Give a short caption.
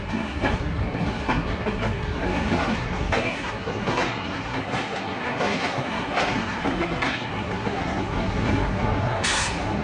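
Passenger train coaches rolling past at speed, wheels clicking over rail joints over a steady rumble.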